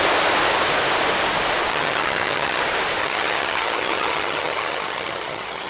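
A steady rushing hiss, like surf or running water, fading out slowly and evenly.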